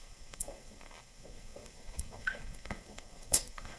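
Watercolour brush working wet paint on paper and in the paint tin: small soft wet dabs and strokes, with a few sharp clicks.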